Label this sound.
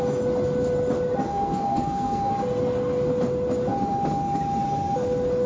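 level crossing alarm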